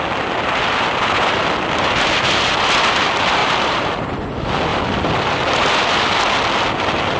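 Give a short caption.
Airflow of a paraglider in flight rushing over the camera microphone.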